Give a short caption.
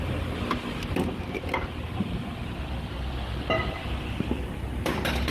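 A few sharp metallic clinks and knocks, some ringing briefly, as tools and metal parts knock together during a serpentine belt change.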